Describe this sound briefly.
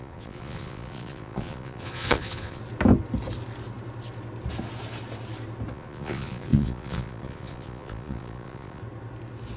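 Chef's knife knocking on a plastic cutting board and vegetables being handled.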